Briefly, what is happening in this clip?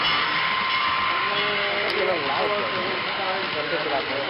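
Model freight train running past close by on layout track.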